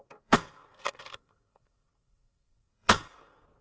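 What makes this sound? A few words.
shotgun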